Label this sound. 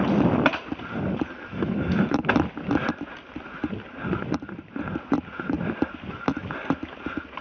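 mountain bike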